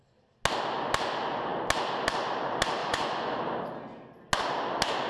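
Glock 17 9mm pistol fired rapidly in a reverberant indoor range: nine shots, mostly in quick pairs, with a pause of over a second before the last three. Each shot echoes and dies away.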